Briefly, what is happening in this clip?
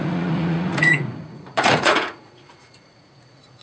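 Household microwave oven running with a steady low hum while heating a ceramic crucible of metal.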